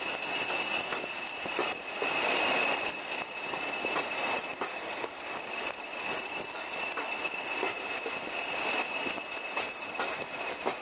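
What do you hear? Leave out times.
Class 20 diesel locomotive with an English Electric 8SVT engine running along the line, with a steady high whistle over the rumble of engine and wheels.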